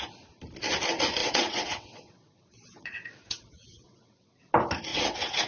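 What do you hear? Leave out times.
Rolling pin rolled back and forth over dry-roasted cumin seeds on a stone board, crushing them with a gritty rubbing sound.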